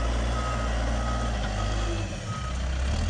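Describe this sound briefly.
Case 590 Super M backhoe's diesel engine running, its pitch rising and falling as the machine is worked.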